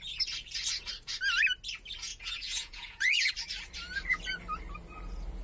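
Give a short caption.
Caged cockatiels chirping and squawking.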